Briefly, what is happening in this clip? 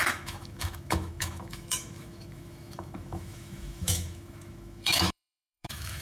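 Steel ladle clinking and scraping against a stainless-steel mesh strainer full of boiled drumstick (moringa) pods, pressed and turned to push the soup broth through.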